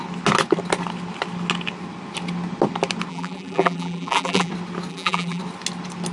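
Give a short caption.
Hard plastic cases being handled on a silicone work mat: irregular clicks, taps and knocks as a clear hinged plastic case is opened and closed and things are set down.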